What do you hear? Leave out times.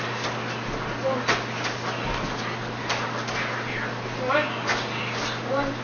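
Indistinct talking in a small room over a steady low hum, with scattered light thumps and knocks.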